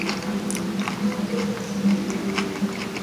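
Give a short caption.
Close-up chewing of a mouthful of seafood salad with lettuce, with small crunches and clicks scattered throughout. A steady low hum runs underneath.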